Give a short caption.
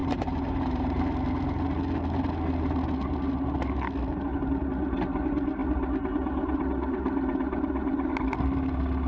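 Royal Enfield Himalayan's 411 cc single-cylinder engine running steadily at road speed, heard from the bike's riding camera, with a few brief clicks.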